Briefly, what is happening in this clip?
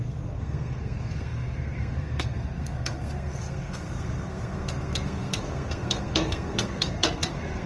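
Steady low rumble of street traffic.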